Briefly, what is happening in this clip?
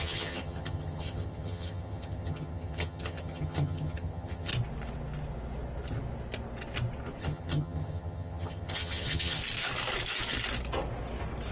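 Baseball card packs being torn open.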